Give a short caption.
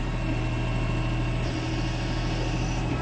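Kubota L3560 tractor's diesel engine running steadily, heard from inside the cab, with an even low hum.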